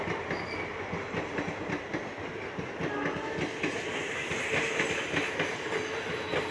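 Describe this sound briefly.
Indian Railways passenger train of ICF coaches running through at speed, its wheels clattering over the rail joints.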